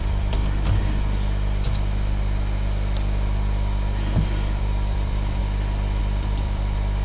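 A few faint computer keyboard keystrokes and mouse clicks, scattered singly with two close together near the end, over a steady low hum.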